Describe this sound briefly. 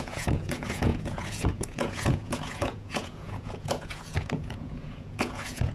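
A deck of divination cards shuffled by hand.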